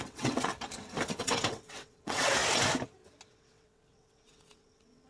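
Plastic CFL bulbs and their bases rustling and knocking together as they are handled, in scratchy bursts for about three seconds, then almost nothing.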